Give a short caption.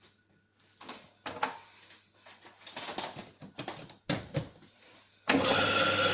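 Knocks and clatter of plastic parts as the roller holder and clear lid are fitted onto a stone melanger.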